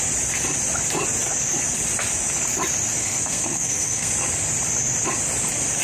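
Macaques giving a string of short, low grunts, roughly one a second, over a steady high-pitched insect drone.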